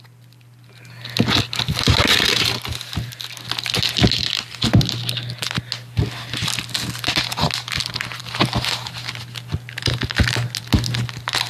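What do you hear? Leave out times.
Packing tape being picked at and peeled from a cardboard shipping box, in scattered bursts of tearing, crackling and crinkling as the box and its packaging are handled.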